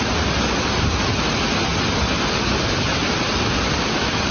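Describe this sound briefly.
Steady rush of water pouring down a stepped wall waterfall and splashing from fountain jets into a pool.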